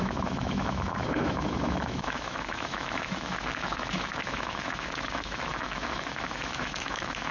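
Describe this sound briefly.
Pot of small fish simmering with onion and garlic, the liquid bubbling at a steady boil.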